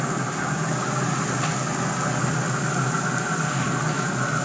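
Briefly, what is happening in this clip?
Beef burger patties and bacon sizzling hard on the grates of a Pit Boss Navigator 850 pellet grill, searing over direct flame at full heat with the searing plate open.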